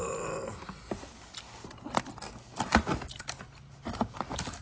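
Scissors snipping the plastic ties that hold a toy in its packaging, with sharp clicks and knocks of hard plastic spread through, the loudest about three seconds in. A short pitched sound opens it.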